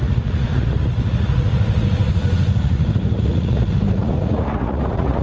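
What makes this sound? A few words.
diesel locomotive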